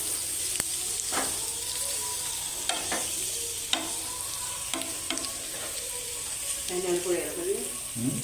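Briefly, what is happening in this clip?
A spatula stirs cubes of sheep blood in a nonstick frying pan, clicking against the pan now and then over a steady sizzle of frying.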